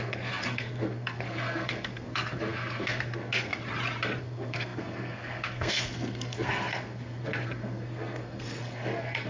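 Knife cutting set gelatin into small cubes in a metal baking pan, the blade clicking against the pan's bottom about once or twice a second at an uneven pace.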